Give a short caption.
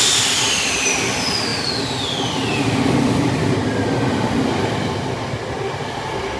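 Tokyo Metro Tozai Line train running through the station at speed without stopping, an out-of-service run.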